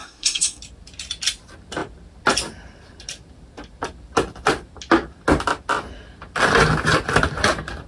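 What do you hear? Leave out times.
A boxed figure and its parts being unpacked by hand: scattered irregular clicks, taps and short rustles of packaging.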